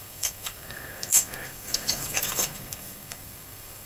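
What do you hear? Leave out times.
Sprue cutters snipping plastic model-kit parts off the sprue: scattered sharp clicks.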